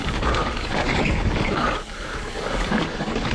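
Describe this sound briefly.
YT Decoy electric mountain bike running fast down a dirt trail: a steady low rumble of wind and tyre noise, broken by several sharp knocks as the bike hits bumps.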